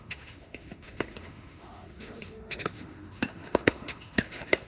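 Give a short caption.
Pickleball paddles hitting a plastic ball back and forth in a doubles rally: a string of sharp, irregular pocks.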